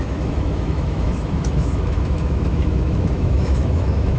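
Cabin noise of a Ram Promaster van driving at low speed: a steady low rumble of engine and road.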